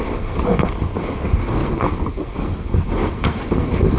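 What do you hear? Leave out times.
Cardboard shipping box and packaging being handled and pulled open by hand: scattered knocks, clicks and rustles.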